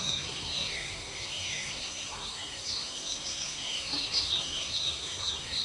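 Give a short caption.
A flock of small birds chirping and chattering all at once.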